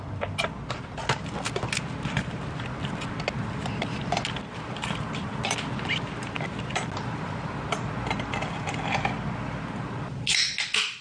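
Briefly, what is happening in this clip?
Ice cubes clinking into a glass tumbler, a run of small sharp clicks and taps.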